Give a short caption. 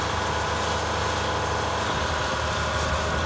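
Komatsu PC1250 LC excavator's diesel engine running steadily while the hydraulic boom and arm are lowered and curled.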